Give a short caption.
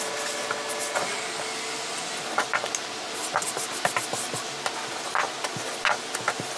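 Light kitchen work while small rounds of dough are rolled out.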